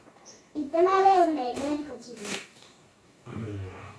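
A person's voice in a drawn-out, wavering call about a second in. Short rustling, crackling handling noises follow as hands pull apart sticky jackfruit flesh.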